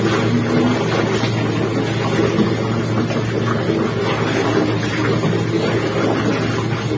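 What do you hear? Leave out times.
Wet clothes being scrubbed, squeezed and sloshed by hand in a plastic basin of water, over a steady low hum.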